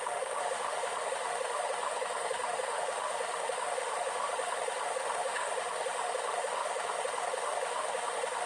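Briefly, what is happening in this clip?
Dapol OO gauge GWR streamlined railcar's DCC sound decoder playing a steady diesel engine running sound through the model's small onboard speaker, thin and with little bass.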